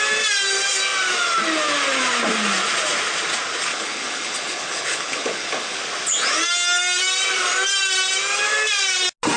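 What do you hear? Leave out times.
Sandpaper rubbed by hand over a rosewood stool's top and legs.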